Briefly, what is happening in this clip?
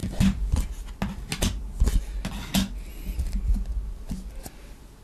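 Deck of tarot cards being shuffled by hand.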